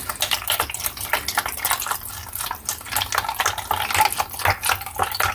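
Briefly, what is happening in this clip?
Chicken broth pouring from a carton into a foil pan of chicken pieces: a faint, steady trickle and splash.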